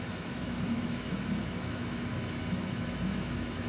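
Steady background noise with a faint low hum running underneath, unchanging throughout.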